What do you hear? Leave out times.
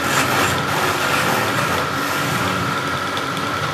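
Wood lathe spinning a small wooden spindle with a steady high hum.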